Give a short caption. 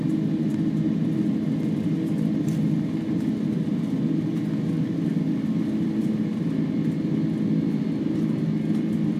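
Boeing 747-200's four turbofan engines spooling up to takeoff power, heard inside the cabin.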